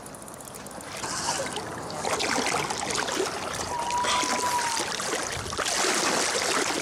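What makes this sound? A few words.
fish splashing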